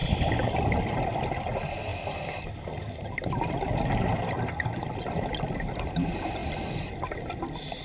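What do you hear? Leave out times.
A scuba diver's breathing heard underwater: regulator exhaust bubbles gurgling in several long swells, with short hisses of air in between.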